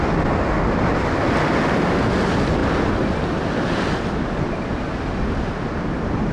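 Ocean surf washing on the shore, with wind on the microphone; the surge is strongest over the first few seconds, then eases.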